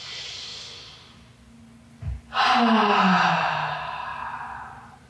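A woman's deep inhale, then a long audible sigh out through the mouth, voiced and falling in pitch as it fades. A soft low bump comes just before the sigh.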